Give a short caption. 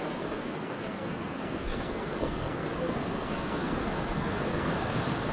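River rapids rushing and splashing around a whitewater kayak, with wind buffeting the microphone.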